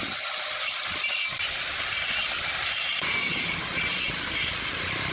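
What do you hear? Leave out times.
Steel shovel scraping and scooping through a dry pile of cement-and-sand mix.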